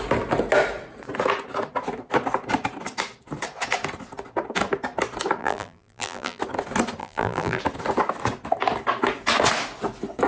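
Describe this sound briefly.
Cardboard and clear plastic packaging of a small paper trimmer being opened by hand: an irregular run of clicks, crackles and rustles.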